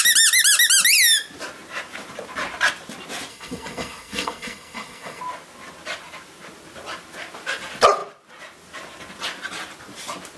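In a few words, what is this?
squeaky toy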